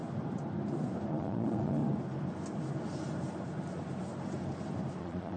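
Steady engine and road rumble heard inside a moving car's cabin.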